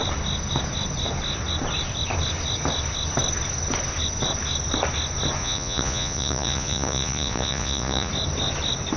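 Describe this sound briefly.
Insects chirping in long rapid trills that pause briefly now and then, over a steady high buzz.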